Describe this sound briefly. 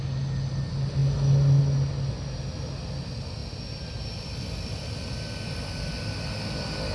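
Air Tractor spray plane's turboprop engine running as the plane taxis, a steady high whine over the propeller's drone.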